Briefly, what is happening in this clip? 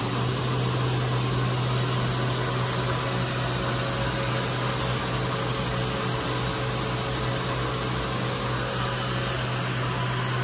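Haas VF-4 vertical machining center's spindle running free with no cut, a steady high whine over a low hum.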